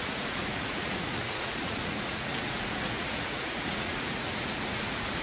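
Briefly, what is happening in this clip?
Steady rain falling, an even hiss of drops throughout.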